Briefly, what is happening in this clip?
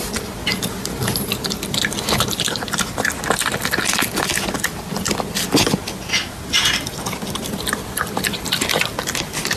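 Pembroke Welsh corgi puppy chewing and biting pieces of fruit taken from a wooden pick: a faint, irregular run of small mouth clicks and smacks.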